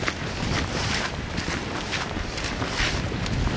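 Footsteps crunching through dry leaf litter on a woodland path at a brisk walking pace, about two to three steps a second, over wind and handling rumble on the microphone.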